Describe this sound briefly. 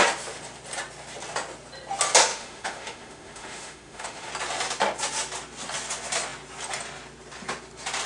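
Irregular clatter and knocks of kitchen utensils, cookware and cabinet doors being pulled about and dropped by a toddler.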